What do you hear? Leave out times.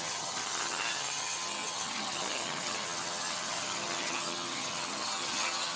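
Makita chainsaw running at steady high speed, cutting through wooden floorboards.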